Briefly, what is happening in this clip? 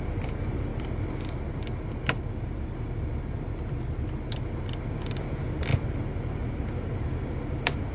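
Nissan 240SX's engine idling, heard from inside the cabin as a steady low rumble under the rush of air from the climate-control blower.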